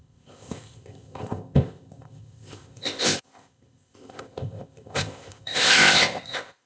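RIDGID cordless impact driver driving screws through metal brackets into wooden braces, in short bursts with a few knocks between them; the loudest burst comes near the end.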